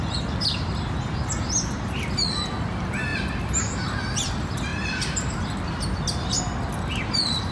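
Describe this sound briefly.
Small birds chirping, many short high calls scattered throughout, over a steady low background noise.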